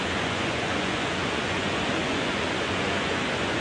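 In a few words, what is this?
wind in trees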